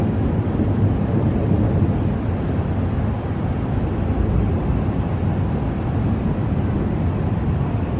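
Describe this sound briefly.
Thunder rumbling in a storm over a city.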